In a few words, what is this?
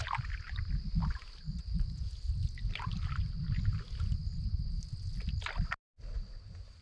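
canoe paddle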